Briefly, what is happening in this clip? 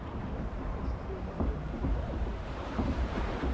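Water rushing and splashing around a log flume boat as it floats along the channel, with steady wind buffeting on the microphone and scattered knocks of water against the hull.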